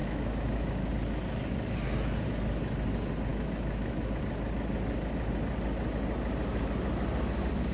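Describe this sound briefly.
Low, steady rumble of motorbike engines on a road, with faint engine tones.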